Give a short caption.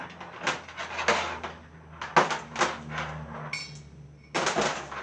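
Handling noise from working on a small desk fan's power cord: wires rustling and the plastic fan and cord knocking and scraping on a table, in a series of short, irregular knocks.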